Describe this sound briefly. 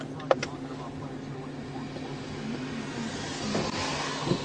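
Outdoor traffic noise on a wet road with scattered footsteps and knocks.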